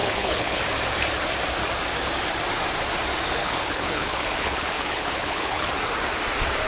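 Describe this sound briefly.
Shallow hill stream running over rocks and grass, a steady rush of water.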